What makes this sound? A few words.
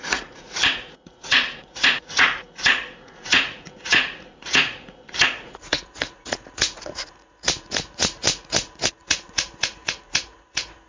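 knife chopping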